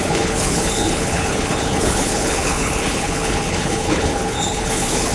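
Inside a former Tokyo Marunouchi Line subway car while it runs: a steady low rumble of wheels on the track, with a steady high whine held throughout.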